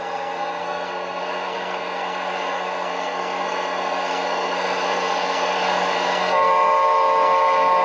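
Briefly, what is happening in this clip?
Truck engine sound from a scale RC truck's sound module, running steadily and slowly rising in pitch, with two air-horn blasts.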